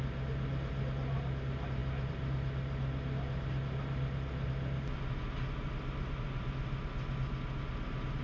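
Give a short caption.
Volvo EC60E mini excavator's diesel engine running steadily, with a strong low hum, heard from the machine's cab.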